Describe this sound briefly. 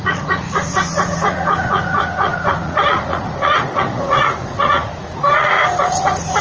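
Chickens clucking.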